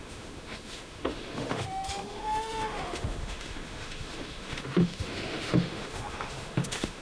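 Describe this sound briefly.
Outdoor farmyard ambience.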